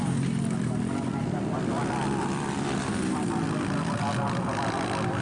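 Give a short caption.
Several motocross dirt bikes racing, their engines revving up and dropping back as they take the jumps and corners, with the sounds of different bikes overlapping.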